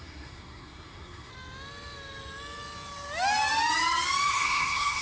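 Flypro XJaguar racing quadcopter's brushless motors and propellers whining steadily, then rising sharply in pitch about three seconds in as the throttle is pushed up. It holds a loud, high scream, then starts to drop right at the end.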